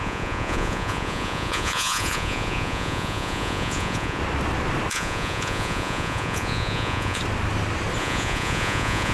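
Spoon and fork clinking and scraping against a plate: a short run of clinks about two seconds in, then one sharp clink about halfway through, over a steady low background hum.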